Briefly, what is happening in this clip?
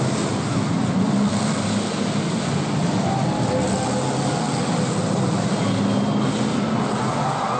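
Several demolition derby car engines running and revving together, their pitch rising and falling as the cars drive and ram each other, with an occasional bang of cars hitting.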